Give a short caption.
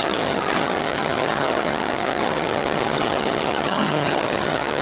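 Steady rush of a shallow mountain river's current running over rocks.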